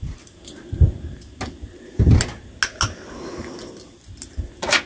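Small metal barrette clip parts clicking and tapping against each other as they are handled and fitted back together, about eight light, irregular clicks.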